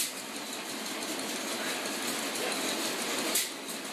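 Crossley stationary gas engine turning over as its large flywheel is swung by hand to start it, with a steady mechanical clatter. A loud sharp knock comes twice, near the start and near the end.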